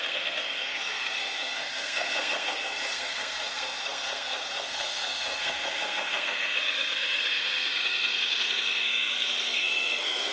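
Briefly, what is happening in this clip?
Radio-controlled 1/14-scale hydraulic wheel loader at work: a continuous electric motor and hydraulic pump whine whose pitch rises and falls repeatedly as the model moves.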